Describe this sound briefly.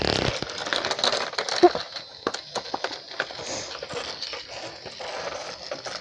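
Plastic clicks and rattles from a toy model train being handled.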